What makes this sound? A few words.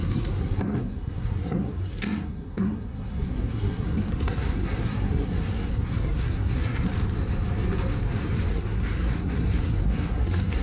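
plastic packet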